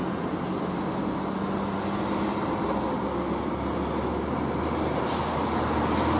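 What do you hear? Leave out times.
Heavy diesel trucks pulling away and passing close by, with engine and tyre rumble.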